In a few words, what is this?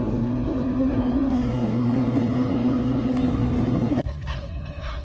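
hum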